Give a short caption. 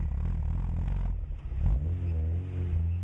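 Lada 2107's four-cylinder engine running through a 50 mm sport exhaust with a stainless tip, idling and blipped several times, the pitch rising and falling with each rev.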